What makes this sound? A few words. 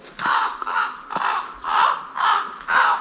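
animal call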